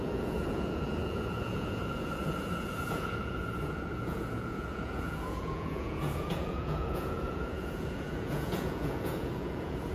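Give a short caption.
New York City subway trains in an underground station: a steady rumble throughout.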